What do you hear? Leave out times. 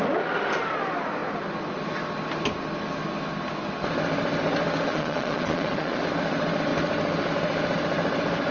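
Metal lathe running steadily with a bent vehicle axle shaft spinning in its chuck for a runout check.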